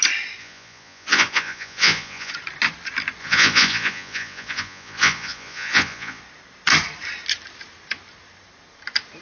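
Steel ratchet handles and sockets being handled in a plastic socket-set case: an irregular run of sharp clacks and clicks as the tools knock together and are set into the tray, with a quieter spell near the end.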